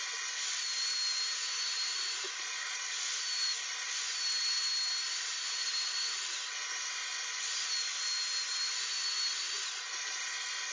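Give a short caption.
Plunge router running at high speed while flattening a cherry wood slab on a router sled.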